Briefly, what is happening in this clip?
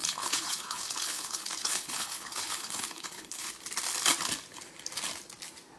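Foil wrapper of a 2020 Donruss Optic football card pack being torn open and crinkled by hand: a dense run of crackles.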